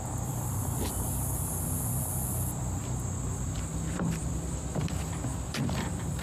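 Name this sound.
footsteps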